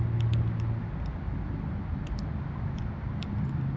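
A steady low engine hum that shifts in pitch a few times, with short high ticks scattered through it.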